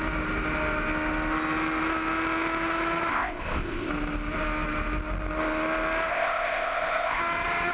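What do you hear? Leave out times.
Engine of a Gloria C8F single-seater formula car heard onboard, running hard for the whole lap section. Its pitch climbs steadily under acceleration and drops abruptly at each gear change or lift for a corner, several times over, with wind and tyre hiss beneath.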